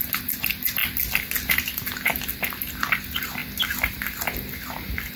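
A cat chewing a treat from a squeeze tube: a quick, irregular run of small crisp crunching clicks, several a second, thinning out over the last couple of seconds.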